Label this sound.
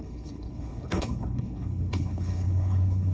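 crawfish shells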